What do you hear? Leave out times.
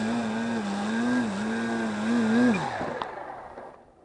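Brushless electric motor and propeller of an RC aerobatic plane in a hover, its pitch rising and falling as the throttle is worked.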